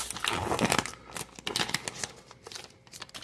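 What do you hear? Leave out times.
A baseball card pack's wrapper being torn open and crumpled by hand.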